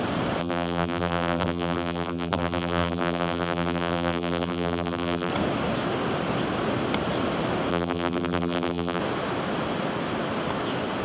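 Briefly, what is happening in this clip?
Ocean surf breaking on a sandy beach.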